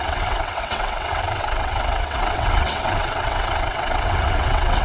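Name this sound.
tractor engine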